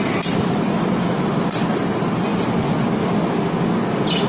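Knife on a steel plate while slicing a soft steamed cake: two sharp clicks about a second apart, the first the louder, over steady background noise.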